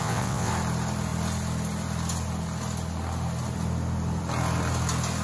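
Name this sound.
engine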